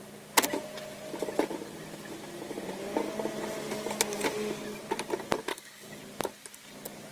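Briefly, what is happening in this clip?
Scattered clicks and knocks of an old Husqvarna chainsaw's plastic housing and parts being wiped with a cloth and handled on a workbench, over a faint steady hum.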